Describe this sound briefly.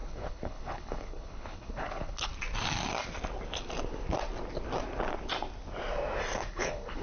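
Close-miked eating sounds.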